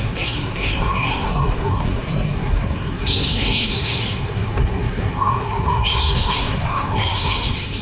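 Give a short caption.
Birds chirping outdoors in repeated bursts of short high notes, over a steady low background rumble.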